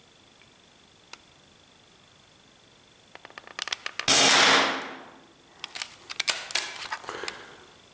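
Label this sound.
paintball marker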